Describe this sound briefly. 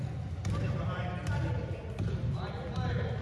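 Basketball being dribbled on a hardwood-style gym floor during a game: repeated irregular thuds of the ball and players' footfalls, over indistinct voices from players and spectators.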